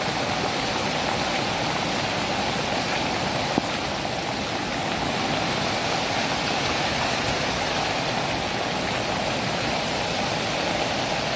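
Landslide runoff rushing along a road as a steady torrent of water, with a single short knock about three and a half seconds in.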